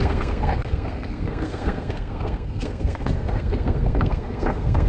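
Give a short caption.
Mountain bike descending a dirt-and-leaf trail at speed: wind buffets the handlebar-mounted microphone over tyre rumble on dirt and dry leaves, with frequent clicks and rattles from the bike over bumps.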